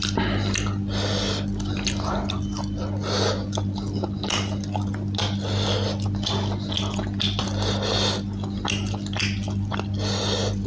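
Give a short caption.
A person eating chicken biryani by hand, close to the microphone: open-mouthed chewing with frequent sharp, wet mouth clicks and smacks.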